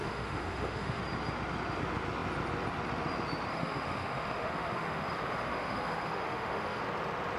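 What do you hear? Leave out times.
Passenger coaches rolling slowly past on the rails: wheels clicking over rail joints.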